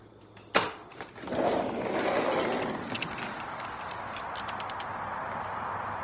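A door latch clicks about half a second in and the door is pulled open with a rushing swell of noise, then a steady outdoor hiss runs on with a few light ticks.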